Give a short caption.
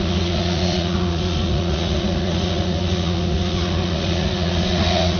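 Automatic tunnel car wash machinery running: a steady motor hum over the even hiss of water spraying onto a car and the hanging cloth strips.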